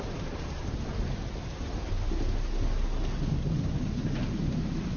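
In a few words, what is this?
thunderstorm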